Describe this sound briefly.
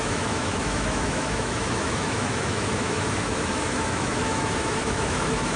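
Automatic car-wash tunnel with water jets spraying cars in a steady, loud rush and a faint steady machine hum beneath.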